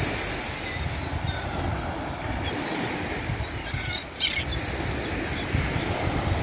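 Wind buffeting the microphone in gusts over the wash of small waves breaking on a sandy shore.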